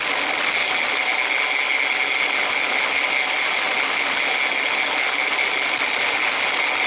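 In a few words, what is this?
bicycle freehub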